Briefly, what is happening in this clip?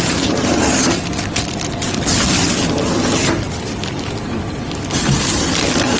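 Thin clear plastic film of a sealed pillow-pack bag crinkling in irregular bursts as it is handled, over the steady running of a flow-wrap packing machine.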